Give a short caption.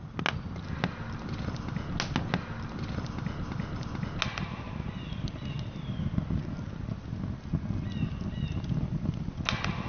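Split-wood fire crackling, with sharp, irregular pops and snaps over a low hiss.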